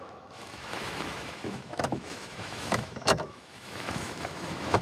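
Rustling of bedding being shifted inside a car, with four sharp knocks, the loudest about a third of the way through.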